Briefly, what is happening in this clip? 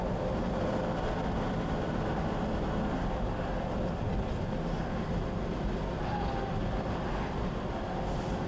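Steady engine and road noise heard inside a semi truck's cab while it cruises at highway speed, about 60 to 68 mph.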